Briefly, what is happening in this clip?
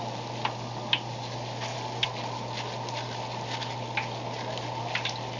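Hot oil sizzling as fish cakes deep-fry, with many scattered sharp pops over a steady low hum.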